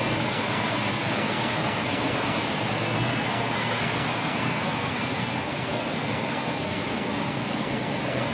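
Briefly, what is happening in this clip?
Steady, even rushing background noise with no distinct events.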